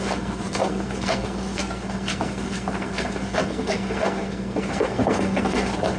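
Irregular light clicks and taps of kitchen utensils and containers being handled, a couple to a few a second, over a faint steady hum.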